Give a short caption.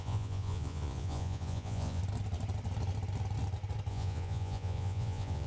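Supercharged engine of a 1941 Willys gasser idling loudly and steadily, heard up close at its side-exit exhaust.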